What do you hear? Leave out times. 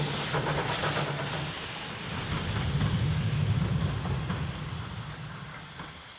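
LB&SCR E4 class 0-6-2 tank steam locomotive B473 passing close by with its cylinder drain cocks open: a loud hiss of escaping steam over the clank and clicking of wheels and motion on the rails.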